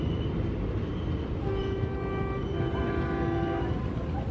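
WDM-3A diesel locomotive passing at speed with a heavy rumble of engine and wheels. Its horn sounds in two blasts back to back from about two seconds in.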